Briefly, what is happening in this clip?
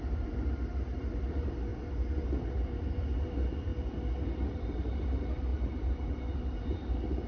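Running sound inside a JR East E233 series 5000 electric commuter train car at speed: a steady rumble of wheels on rail with faint steady whining tones.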